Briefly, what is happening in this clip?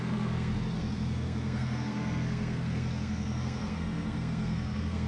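A gravity-feed spray gun hissing as it sprays gold spray-on chrome coating, over a steady low motor hum.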